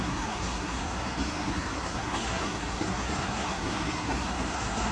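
A freight train of loaded ethanol tank cars rolling steadily past, its wheels running on the rails in an even, continuous low noise.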